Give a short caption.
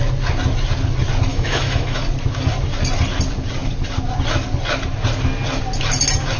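Wooden spatula stirring thick custard milk in a steel kadhai: faint, repeated soft scrapes and sloshes over a low steady hum.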